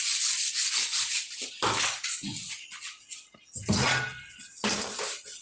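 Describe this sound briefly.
Hands rubbing quickly back and forth over a freshly glued cardboard disc, smoothing the glued layer down.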